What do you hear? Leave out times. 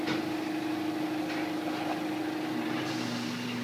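Hydraulic machinery working a timber grapple.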